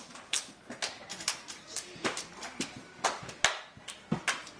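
Two people doing a hand-clapping game, their palms clapping their own hands and each other's in a quick, even run of sharp claps, about three a second.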